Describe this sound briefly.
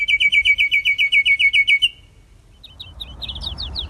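Caged European greenfinch singing: a few short call notes.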